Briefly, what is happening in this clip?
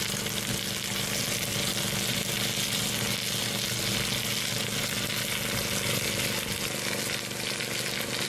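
Steak searing in a cast-iron skillet over an open wood fire: a steady sizzle with fine crackling.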